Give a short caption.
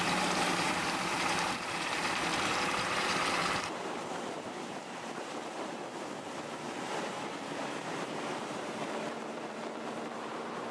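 Outboard motors running at speed across open water, with wind buffeting the microphone and water rushing past the hull.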